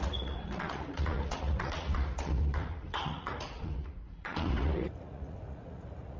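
Rapid, sharp hits of indoor racket sports: badminton rackets striking shuttlecocks, then table tennis balls clicking off bats and table, several taps a second echoing in a gym hall. A heavier low thump comes about two-thirds of the way through.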